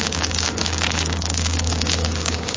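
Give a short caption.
Brush pile of green leafy branches burning, with dense, irregular crackling and sharp snaps over a rain-like hiss.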